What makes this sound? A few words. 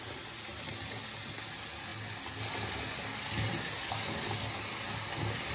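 bath tap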